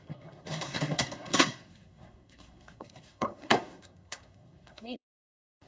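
Wooden chopsticks clinking and scraping against a stainless steel bowl while mixing and scooping seaweed salad, with a few sharp knocks; the sound drops out completely for a moment near the end.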